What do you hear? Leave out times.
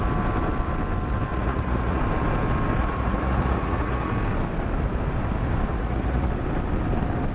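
A 1984 Honda NS250R's two-stroke V-twin engine runs at a steady cruise under heavy wind rush on the microphone.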